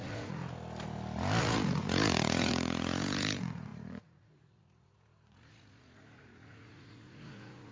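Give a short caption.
Kawasaki KLX110 pit bike's small four-stroke single-cylinder engine revving up and down as it is ridden on a dirt trail.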